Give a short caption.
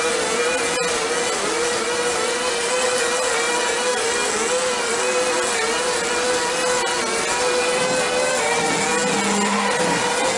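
A backpack brush cutter's small petrol engine running steadily at high speed while cutting weeds, its pitch wavering slightly under the changing load.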